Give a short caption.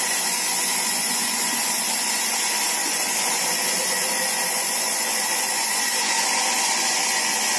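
Sawmill saw running steadily: a loud, even machine whine over a hiss, with no change in pitch or level.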